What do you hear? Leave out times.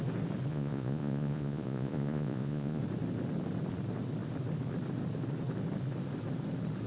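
A large fire burning: a steady, low rumbling noise with no separate blasts.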